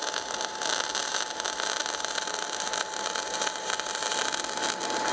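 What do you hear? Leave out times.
MIG/MAG welding arc from a 500-amp semiautomatic welder laying a fillet weld.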